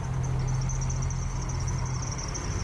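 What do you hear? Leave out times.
Double-decker bus engine and drivetrain heard from the upper deck as the bus pulls away from a stop and accelerates, with a whine that rises and falls through the gear changes.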